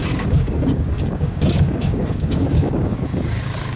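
Steady rumble of a moving vehicle's engine and road noise, with wind buffeting the microphone.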